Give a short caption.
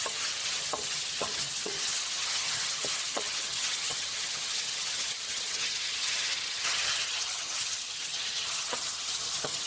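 Diced carrots, onion and chili sizzling in hot oil in a wok while a wooden spatula stirs them, with frequent clicks and scrapes of the spatula against the pan.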